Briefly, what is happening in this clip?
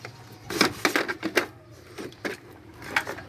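Clicks and clatter of the plastic control box cover of a Carrier window air conditioner being pried off and its wiring handled.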